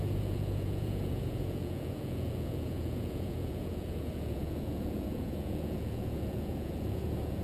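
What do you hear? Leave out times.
Cessna 150's four-cylinder Continental O-200 engine and propeller droning steadily, heard inside the cabin.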